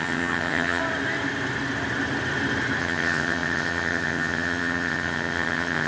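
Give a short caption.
Turmeric grinding machine (pulverizer with its electric motor and blower) running: a loud, even machine noise with a steady high whine that does not change.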